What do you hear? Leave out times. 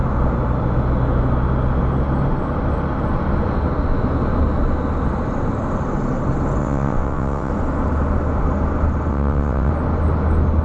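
Car driving on a highway: steady engine hum and tyre road noise.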